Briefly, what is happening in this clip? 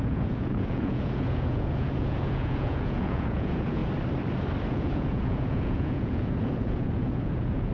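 BMW K1200R Sport's inline-four engine running steadily under heavy wind noise on the microphone.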